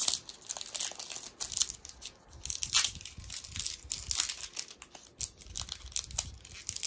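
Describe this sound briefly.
A Pokémon booster pack's foil wrapper being torn open and crinkled in the hands: a long run of irregular crackles and rustles.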